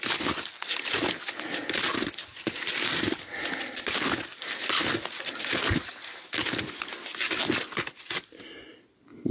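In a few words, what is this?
snowshoe footsteps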